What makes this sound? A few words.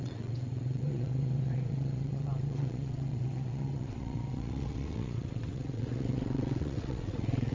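motorcycle engine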